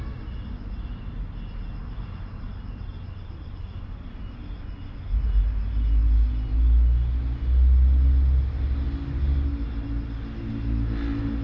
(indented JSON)
{
  "title": "268台灣宜蘭縣五結鄉二結村 - in front of the station",
  "date": "2014-07-25 18:18:00",
  "description": "In front of the Station, Small village, Birds, Traffic Sound, Trains traveling through\nSony PCM D50+ Soundman OKM II",
  "latitude": "24.71",
  "longitude": "121.77",
  "altitude": "9",
  "timezone": "Asia/Taipei"
}